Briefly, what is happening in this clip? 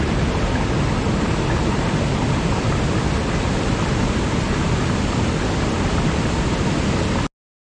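Rushing water of a mountain stream and waterfall pouring over rocks, a steady even rush.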